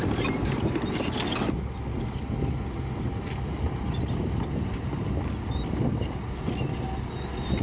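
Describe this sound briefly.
Heavy earthmoving machinery running at work, with a dense, steady engine noise and rock clattering and scraping.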